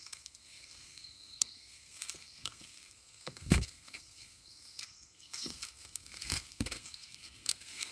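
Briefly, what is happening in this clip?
Dry leaf litter and forest soil rustling and crackling as hands pluck wild chanterelle-type mushrooms from the ground, with scattered small snaps and a few louder knocks.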